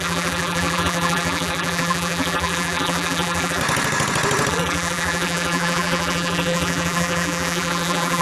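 Small engine on an outrigger fishing boat running steadily, with a rapid, even putter.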